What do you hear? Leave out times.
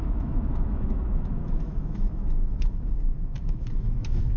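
Supercharged Toyota Land Cruiser V8 driving, a steady low rumble of engine and road noise with scattered light clicks.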